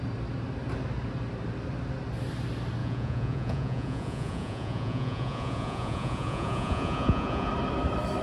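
Washington Metro 7000-series subway train pulling out: a steady low hum, then a rising whine from the propulsion motors about halfway through as it picks up speed. One sharp click near the end.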